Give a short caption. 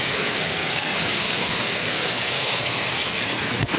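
Heavy rain pouring down hard and steadily, a dense even hiss of rain on roofs and surfaces.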